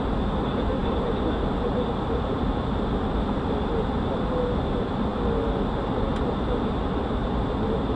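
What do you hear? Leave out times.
Steady flight-deck noise of an Airbus A300-600 in descent: an even rush of airflow and engine noise, with a thin, high steady tone above it.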